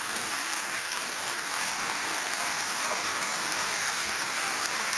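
A small waterfall spilling down a rock face into a shallow stream pool: a steady rush of water.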